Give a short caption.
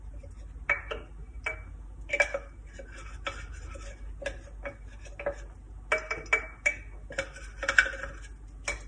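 A spatula tapping and scraping cocoa powder out of a small container into a Thermomix bowl.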